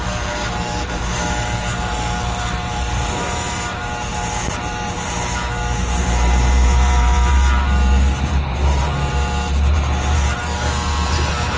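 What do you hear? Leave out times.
Corded electric hair clippers buzzing steadily as they cut hair close to the head. Three brief sharp clicks sound during the cutting.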